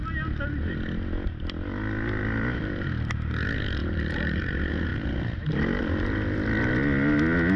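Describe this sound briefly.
Motocross bike engine, heard close up from the rider's helmet, revving up and dropping back again and again as the rider accelerates, shifts and rolls off around the track.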